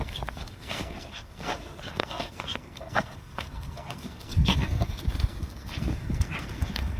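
Small dogs, papillons and a Pomeranian, moving about on grass right at the microphone: a run of short clicks, scuffs and rustles, with low thumps about four and a half seconds in and again near the end.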